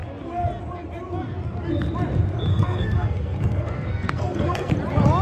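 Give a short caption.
Echoing gym noise at a youth basketball game: many voices chattering, with a basketball bouncing on the hardwood floor at times and a few short high-pitched tones.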